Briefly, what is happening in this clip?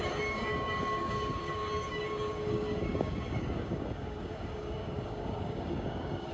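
Narrow-gauge sugarcane train, the diesel locomotive Tully-3 with loaded cane bins, rolling along the track and moving away: a steady rolling rumble with small knocks and a few thin steady high tones, slowly getting quieter.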